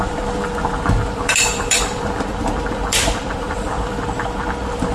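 A metal spoon clinking against a cooking pan: two quick clinks about one and a half seconds in, then a third, ringing clink about a second later, over a faint steady hum.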